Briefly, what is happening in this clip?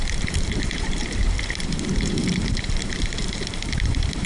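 Muffled underwater sound through a waterproof camera housing.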